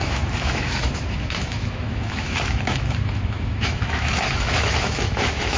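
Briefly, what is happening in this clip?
Plastic and paper bags crinkling and rustling as a bagged part is packed back into a paper bag, with a few small handling clicks, over a low steady hum.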